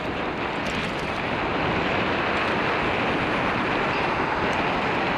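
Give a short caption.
Wind rushing over the microphone of a camera riding on a moving electric bike, with street traffic underneath.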